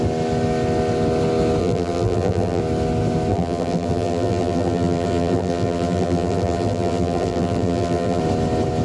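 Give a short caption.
Outboard motor of a small boat running at a steady speed, with rushing water from the hull.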